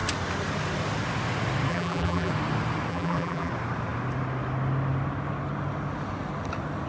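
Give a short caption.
Road traffic noise.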